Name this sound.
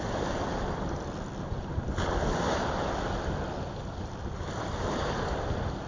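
waves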